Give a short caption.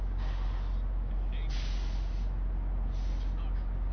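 Steady low rumble of idling diesel trucks.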